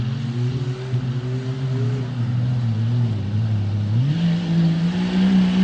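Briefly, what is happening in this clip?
Off-road 4x4 engines revving hard under load in mud.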